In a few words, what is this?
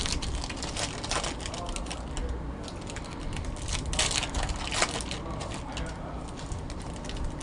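card wrappers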